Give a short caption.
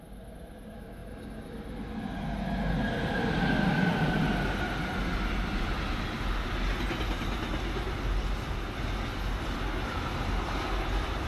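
Train passing.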